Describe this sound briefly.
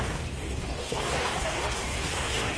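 Sea waves washing onto a rocky shore.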